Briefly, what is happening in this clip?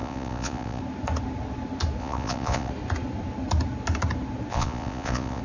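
Typing on an HP laptop's keyboard: a few scattered key clicks.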